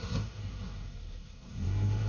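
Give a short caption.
A vehicle engine running.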